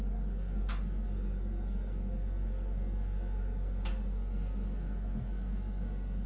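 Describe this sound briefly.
Steady low roar of a lit glassworking bench torch, with a few sharp, brief clicks of glass rods touching.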